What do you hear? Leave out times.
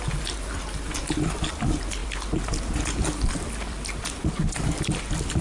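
Two people eating rice and curry with their hands, close to a table microphone: chewing and many irregular short clicks of mouths and fingers.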